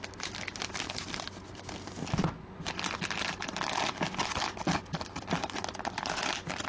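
Plastic trading-card bundle-pack pouches crinkling and tearing as they are handled and opened, in many short crackles, with one sharper knock about two seconds in.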